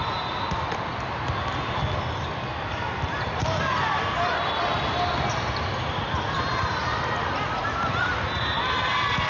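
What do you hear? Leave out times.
Busy volleyball tournament hall: a constant din of many voices, with players and spectators calling out, over sharp scattered thuds of volleyballs being struck and landing on several courts, in a large hall.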